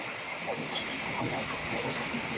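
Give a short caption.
Passenger train coach running along the track: a continuous rumble of wheels on rail with scattered, uneven clicks and knocks, and a steady hiss.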